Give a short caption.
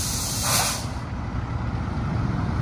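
2020 International HV607 roll-off truck's diesel engine running as it pulls away.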